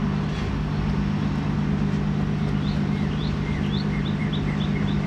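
Steady humming drone of construction machinery, with a run of faint, quick high chirps, about four a second, in the second half.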